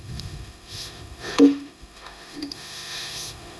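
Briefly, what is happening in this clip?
A Phantom Bevel Jersey-pattern axe chopping into a log while bucking it.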